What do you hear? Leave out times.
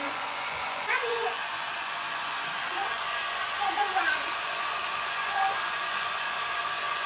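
Handheld hair dryer blowing steadily on wet hair, a constant rush of air with a steady whine.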